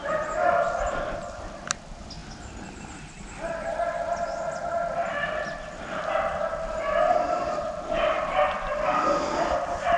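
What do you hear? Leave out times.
A pack of rabbit hounds baying together, the sound of dogs in full cry running a rabbit's trail.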